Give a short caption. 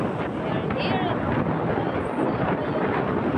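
Wind rushing over the microphone of a moving motorcycle, rising and falling, with the motorcycle's engine and road noise beneath.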